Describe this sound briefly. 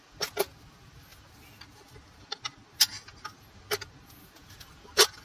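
Irregular sharp metallic clicks and knocks as the stuck crankcase cover of a 5 HP Briggs & Stratton engine is pried with a flathead screwdriver and wiggled back and forth to break it loose.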